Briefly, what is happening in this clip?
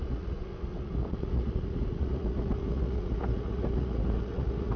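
Motor scooter's engine running at a steady cruise, with wind rumbling on the microphone.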